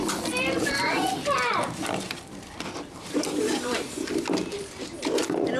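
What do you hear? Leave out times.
Young children's voices chattering and calling out at play, not as clear words, with scattered light clicks and knocks between them.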